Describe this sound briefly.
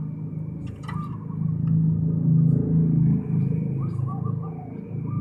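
Zebra dove (perkutut) giving short warbling coos several times.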